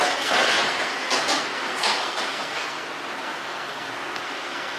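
MAX light-rail car doors opening at a stop: a quick series of clunks with a sweeping mechanism sound over about three seconds, then steady background noise.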